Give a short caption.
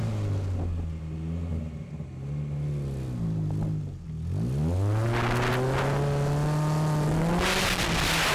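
Car engine being driven hard, revving up and falling back again and again as it accelerates, shifts and slows for corners.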